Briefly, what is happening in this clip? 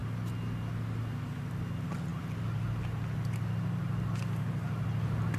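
Low, steady drone of the patrol vessel Kunigami's engines as it runs at speed, slowly growing louder.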